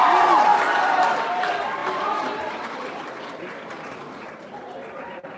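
Audience applauding, loudest at first and then dying away over about four seconds.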